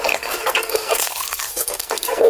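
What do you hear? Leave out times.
Close-miked slurping and chewing of black bean ramen noodles (jjajangmyeon).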